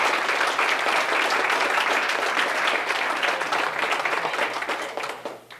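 Audience applauding, a steady clapping that fades out near the end.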